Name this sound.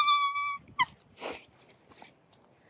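human scream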